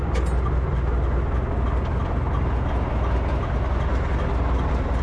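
UTB 650 tractor's diesel engine running steadily, a deep, even rumble.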